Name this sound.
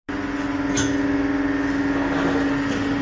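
machine hum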